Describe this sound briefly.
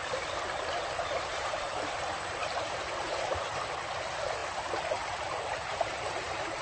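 Shallow creek running over rocks.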